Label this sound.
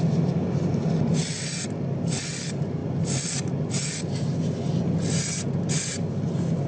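spray gun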